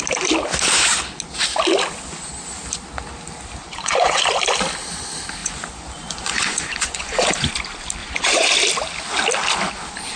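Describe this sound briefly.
Hooked carp splashing at the surface as it is played in close to the bank, the splashes coming in several separate bursts.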